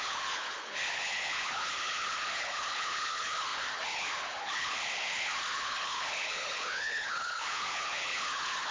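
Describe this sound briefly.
A kapa haka group of school children chanting and singing in unison, very loud, with held notes and a few brief breaks between phrases.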